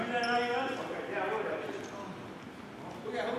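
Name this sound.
basketball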